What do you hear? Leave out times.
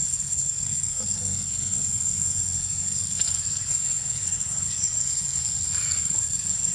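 Steady high-pitched drone of insects in the forest, over a constant low rumble.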